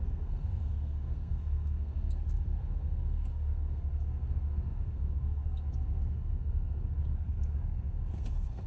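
Steady low rumble of a moving car heard from inside the cabin: engine and road noise.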